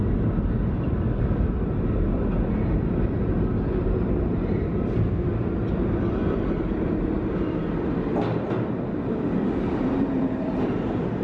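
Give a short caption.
New York City subway train of R46 cars approaching through the tunnel and pulling into the station, its wheels and running gear running loud and steady on the rails.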